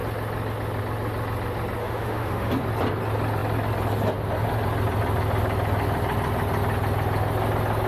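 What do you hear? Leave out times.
Farm tractor engine running steadily under a front-end loader working a bucket of sawdust.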